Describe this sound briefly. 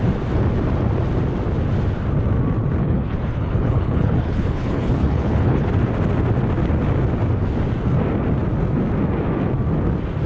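Heavy wind buffeting on an action camera's microphone mixed with the rumble and rattle of mountain-bike tyres running fast downhill over a gravel and dirt track, a loud, steady low rush.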